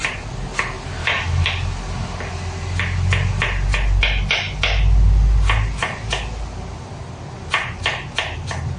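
A small kitchen knife chopping eggplant flesh on a wooden cutting board: sharp taps of the blade on the board in four short runs, about three taps a second. A low rumble sits underneath, loudest about halfway through.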